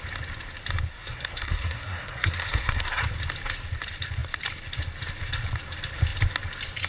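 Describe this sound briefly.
Giant Faith 2 downhill mountain bike riding down a rough dirt forest trail: tyres rolling over dirt and roots, with frequent sharp knocks and rattles as the bike hits bumps, over a constant low rumble.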